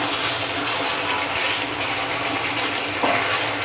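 Thick chicken masala sizzling steadily in a nonstick kadai over high flame while a wooden spatula stirs it: the bhuna stage, frying the masala once the yogurt liquid has cooked off.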